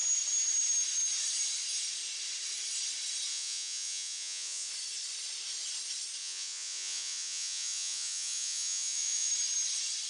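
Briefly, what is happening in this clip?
Freight train tank cars rolling past close by: a steady high hiss of steel wheels on the rails, swelling a little now and then, with thin high squeals from the wheels coming and going several times.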